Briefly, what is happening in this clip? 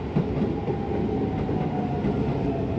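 Keisei 3000-series electric train pulling into the station and braking to a stop.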